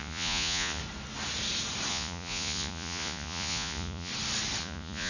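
Soft rustling of a silk saree being handled, in a series of brief swishes, over a faint steady hum.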